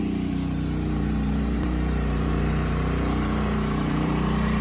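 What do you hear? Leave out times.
Westinghouse WGen9500 portable generator's single-cylinder gas engine running steadily under load while powering a house's 5-ton central air conditioner, without sounding strained.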